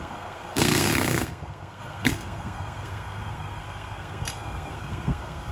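Hose-fed pneumatic jackhammer firing in one short rattling burst about a second in, lasting under a second, over the steady low running of an engine. A single sharp click follows a second later.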